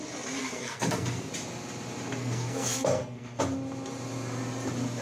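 Meat-flattening press machine at work: a steady motor hum starts about a second in and runs on, with a few sharp clacks as the board and press move.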